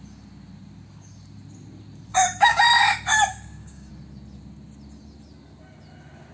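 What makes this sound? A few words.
rooster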